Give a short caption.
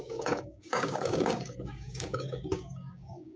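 Chopped vegetable pieces dropping from a steel plate into a metal pressure cooker pot.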